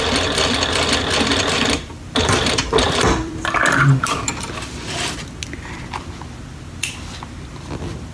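Juki sewing machine running steadily as it stitches back over a seam line, stopping about one and a half seconds in. Then knocks and clicks as the work is handled, the loudest about two and a half seconds in, and a few sharp snips of scissors trimming the threads.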